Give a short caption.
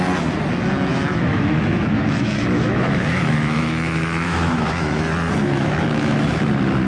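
Several motocross dirt bikes running on a dirt track, their engines revving up and dropping off over and over as the riders accelerate out of turns and over jumps, several bikes overlapping at once.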